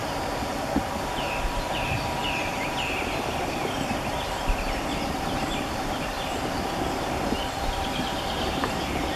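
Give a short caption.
Outdoor ambience of small birds chirping and singing in short, scattered calls over a steady background hiss.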